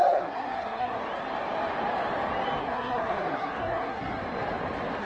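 Stadium crowd at a football match: many voices shouting and calling at once in a steady din, with one loud call just after the start.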